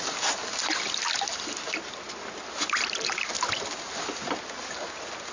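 Scattered light knocks and clicks aboard a small hand-rowed boat, the sharpest knock about half a second in and a cluster of them around three seconds.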